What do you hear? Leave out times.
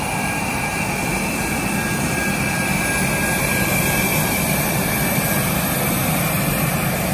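Saab JAS 39 Gripen C's Volvo RM12 turbofan running on the ground.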